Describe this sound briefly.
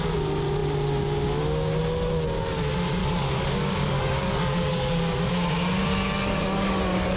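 FPV quadcopter's motors and propellers whining steadily, the pitch dipping and rising with the throttle.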